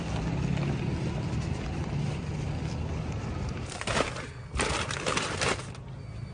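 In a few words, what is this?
paper bag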